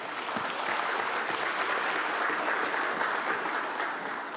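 Audience applauding: a dense patter of many people clapping that starts suddenly and fades near the end. The applause greets a weightlifter called up for his attempt.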